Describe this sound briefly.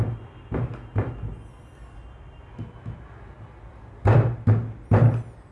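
Light screwdriver taps on the metal contact strip of an instant water heater's low-pressure switch. They bend the strip down to close the gap between the contacts, so the heater switches on at low water pressure.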